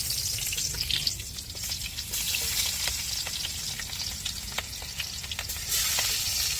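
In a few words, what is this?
frying oil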